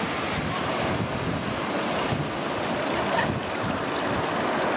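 Steady wind buffeting the microphone over the rush of sea water.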